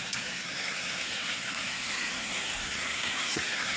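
Steady, even outdoor hiss with a few faint, short clicks.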